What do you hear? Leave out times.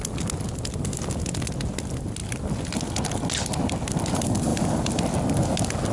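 Wood fire crackling in a fireplace: frequent irregular pops and snaps, a few much sharper than the rest, over a steady low rush.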